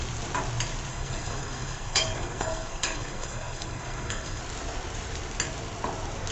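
Metal spoon clinking and scraping against a metal kadhai, about a dozen irregular clinks, as crushed dry coconut and garlic are stirred in hot oil, with a faint sizzle underneath.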